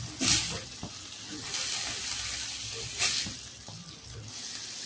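Diced vegetables sizzling in a stainless steel pan while being stirred with a silicone spatula, growing briefly louder twice, about half a second and three seconds in, as the mix is turned.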